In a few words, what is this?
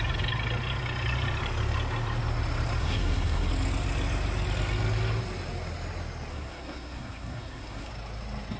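diesel engine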